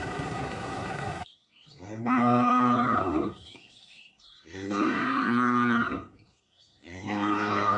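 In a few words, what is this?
cow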